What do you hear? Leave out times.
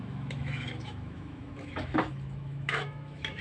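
Metal cooking utensils repeatedly knocking and scraping against a pan while pancit canton noodles are stir-fried, over a steady low hum.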